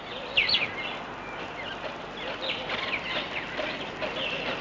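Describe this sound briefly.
Birds chirping.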